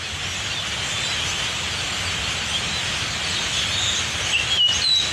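Outdoor ambience: a steady hiss of background noise, with small birds chirping several times near the end.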